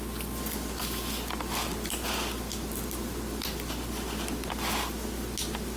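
Small plastic clicks and soft rustling as hands handle an iPhone USB power adapter and unwind the coiled Lightning charging cable, over a steady low hum.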